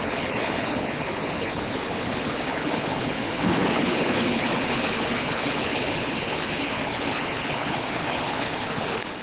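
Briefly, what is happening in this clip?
TIG welding arc on 316 stainless steel pipe.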